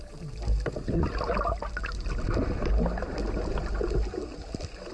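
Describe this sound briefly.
Underwater recording.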